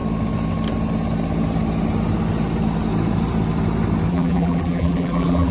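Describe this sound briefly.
Pickup truck engine idling steadily, heard at the open hood.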